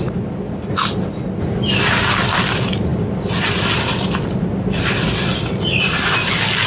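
Two sharp crunches of a potato chip being bitten, about a second apart, the first the loudest. Then about four one-second bursts of dry rustling and crackling as a hand rummages through a heap of potato chips.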